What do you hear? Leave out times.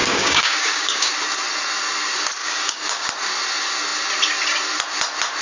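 Sledgehammer blows on a steel drift driven into a red-hot bar on a striking anvil, drifting the hardy hole.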